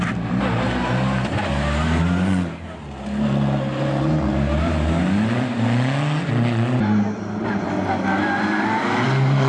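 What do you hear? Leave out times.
Škoda Fabia turbodiesel rally car's engine driven hard on the stage, its pitch climbing and falling over and over with gear changes and lifts as the car accelerates, brakes and passes by.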